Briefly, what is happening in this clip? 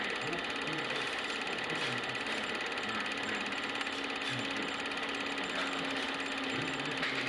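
Film projector running: a steady mechanical whirr with hiss and a low hum.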